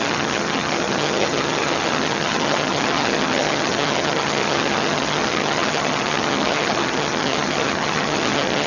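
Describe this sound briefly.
Steady, even rushing of water in an indoor competition swimming pool hall.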